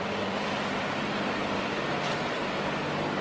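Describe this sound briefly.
Fishing boat's engine running steadily as it motors out of the lock chamber: a low, even drone over the churning of its prop wash.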